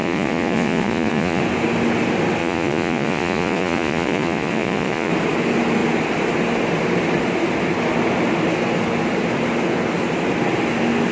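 Steady hum and hiss of a metro train at a station platform, with a low hum that fades in and out a few times.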